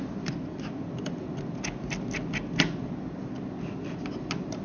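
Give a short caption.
Bursts of small sharp clicks and ticks from a precision screwdriver working the tiny screws on the plastic back housing of a Xiaomi Redmi 2 phone, over a steady low hum.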